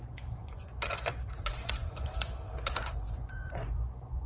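Small sharp plastic clicks and taps from handling an opened Aiwa HS-PL777 cassette walkman and plugging a cable into it, with a brief short tone a little after three and a half seconds. A steady low hum runs underneath.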